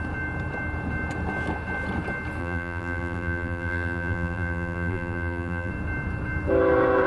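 Railroad grade-crossing warning bell ringing steadily as the gates come down. About 6.5 seconds in, the approaching BNSF GEVO locomotive's Nathan K5HL five-chime air horn starts blowing loud and close.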